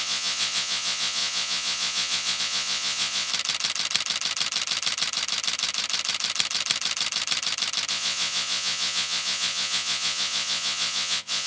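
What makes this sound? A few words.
camera shutter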